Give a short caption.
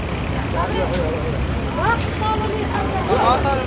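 Busy street ambience: several voices talking indistinctly over a steady low rumble of traffic.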